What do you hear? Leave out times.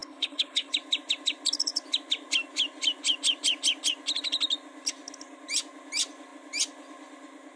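Long-tailed shrike singing.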